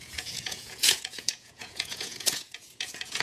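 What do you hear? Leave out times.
Cardboard packaging being torn and peeled off a plastic mandoline slicer by hand: a run of irregular crackles, rips and clicks as the card sleeve and taped inserts come away and the plastic body is handled.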